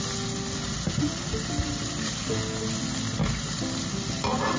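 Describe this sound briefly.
Diced tomatoes, onions and bacon bits sizzling in a frying pan with a steady hiss, while a metal spatula and fork stir them, knocking and scraping against the pan at irregular intervals.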